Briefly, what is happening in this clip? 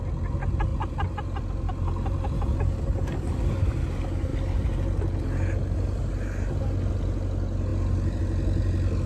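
JCB 3DX backhoe loader's diesel engine running steadily while its bucket digs and lifts wet mud.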